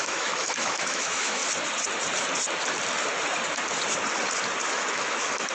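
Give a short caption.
Steady rushing of a river's flowing water.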